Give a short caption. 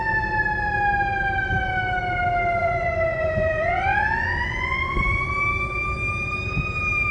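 Emergency vehicle siren in a slow wail.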